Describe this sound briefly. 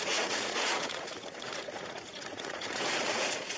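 Car crashing off a snowy road through roadside brush and reeds, heard from inside the car: a loud continuous rush of branches, snow and slush scraping and hitting the body and windscreen.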